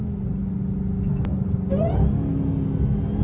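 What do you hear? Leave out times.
Dodge Hellcat's supercharged V8 heard from inside the cabin, pulling hard in several bursts.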